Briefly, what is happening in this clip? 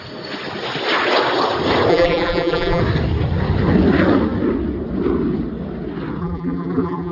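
Jet aircraft taking off.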